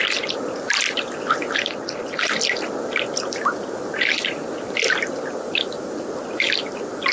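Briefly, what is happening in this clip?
Small lake waves lapping at the shore.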